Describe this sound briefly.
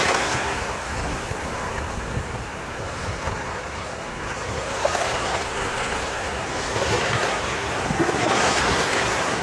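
Shallow seawater sloshing and wind gusting on the microphone, with a dog splashing as it runs through the shallows in surges.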